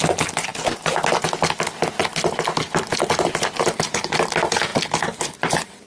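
Bare hand mixing a thick, wet spice marinade with oil and yogurt in a plastic bowl: rapid squelching and smacking that stops near the end.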